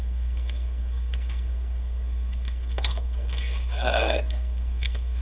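Light, irregular clicks and taps of a stylus on a tablet screen as handwriting is written, over a low steady hum. A short murmur of voice comes about four seconds in.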